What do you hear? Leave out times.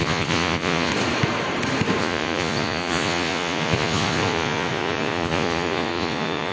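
Basketball bouncing on a hard tiled floor, sharp irregular thuds over a steady background hubbub of a busy indoor mall.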